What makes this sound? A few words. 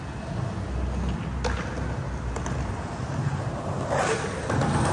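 skateboard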